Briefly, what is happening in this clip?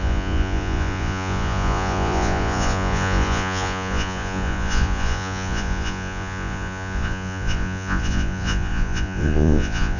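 Road traffic noise with cars passing, heard from a bicycle riding along a highway.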